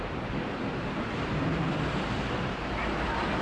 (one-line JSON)
{"title": "Donegall Square N, Belfast, UK - Belfast City Hall", "date": "2020-10-15 18:10:00", "description": "Recording of locals and visitors passing at the junction that intertwines city centre, daily shopping, and commuters. This is a day before Lockdown 2 in Belfast.", "latitude": "54.60", "longitude": "-5.93", "altitude": "14", "timezone": "Europe/London"}